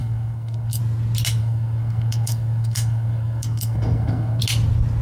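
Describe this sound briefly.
Hogue Deka folding knife with carbon-fibre scales being flicked open and closed over and over: about thirty sharp, irregular clicks as the crossbar lock snaps and the blade seats. Its lock runs on a replacement omega spring made for a Benchmade Griptilian. A faint steady low hum lies underneath.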